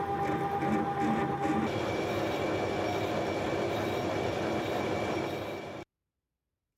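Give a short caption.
Metal lathe cutting metal: a twist drill feeding into the spinning workpiece with a steady tone.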